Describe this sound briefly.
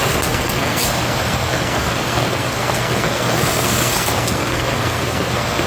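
Steady rain falling on a fabric canopy roof, an even hiss throughout.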